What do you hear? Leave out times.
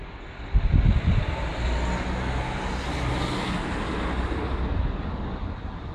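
A vehicle passing in the street.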